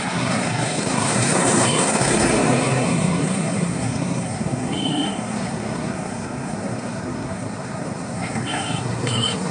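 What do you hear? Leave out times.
Motorcycle engines running as the bikes move along a wet road, with a few short high-pitched beeps, the last two close together.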